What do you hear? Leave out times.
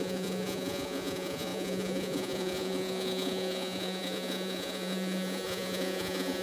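1995 Simplicity 5000B upright vacuum cleaner running steadily as it is pushed over carpet: a constant motor hum with a high whine above it, swelling slightly as the vacuum moves.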